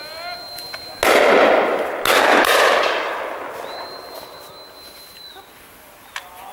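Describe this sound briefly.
Shotgun shots from a driven game shoot.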